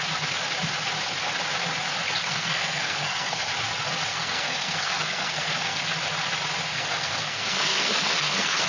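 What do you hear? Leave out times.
Water running over rocks in a shallow forest stream and falling in a small waterfall.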